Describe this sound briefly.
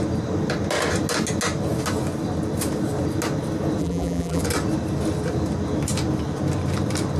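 Scattered clicks and metallic clinks, some in quick clusters, as the sheet-steel chassis and circuit boards of an LCD monitor are handled and taken apart, over a steady low hum.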